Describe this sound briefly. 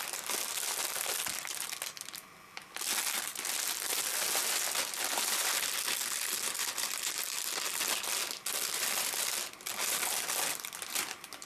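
Plastic packaging crinkling under handling.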